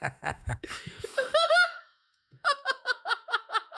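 Two men laughing hard in turn: a run of quick rhythmic laughs and a breathy high laugh, a brief pause about two seconds in, then a second run of rapid, higher-pitched laughs.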